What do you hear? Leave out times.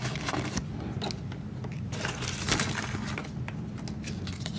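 Thin foil and plastic wrappers crinkling and tearing as surprise eggs are unwrapped by hand, in irregular scattered crackles.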